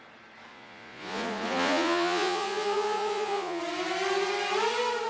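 DJI Mavic Air quadcopter on its stock propellers: the motors whir faintly at idle, then about a second in spin up into a rising whine as it lifts off, holding a steady whine with slight wavering in pitch while it climbs and hovers. The sound cuts off abruptly at the end.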